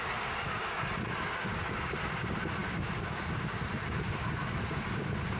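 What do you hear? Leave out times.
Distant freight train hauled by a class E94 electric locomotive running by.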